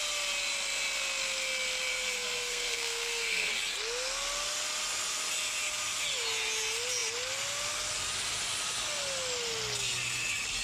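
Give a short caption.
Electric angle grinder grinding off the damaged threaded stud of a motorcycle's rear shock absorber mount. The motor's whine sags in pitch several times as the disc bears into the steel, over a steady grinding hiss.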